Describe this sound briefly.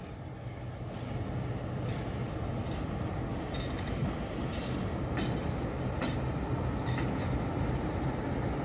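CFR class 060-DA diesel-electric locomotive.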